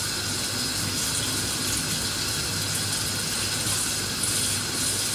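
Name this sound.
tap water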